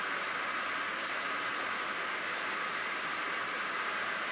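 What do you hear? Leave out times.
Engine lathe running steadily while a high-speed steel tool turns an eccentric diameter on a weld-repaired vibrator shaft: an even mechanical noise with a hiss that does not change.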